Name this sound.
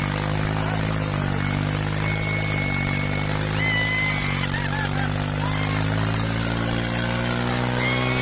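tractor engine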